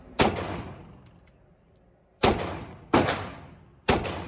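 Four pistol shots fired in an indoor shooting range, each ringing on in a short echo. There is a single shot, then after about two seconds three more in quicker succession.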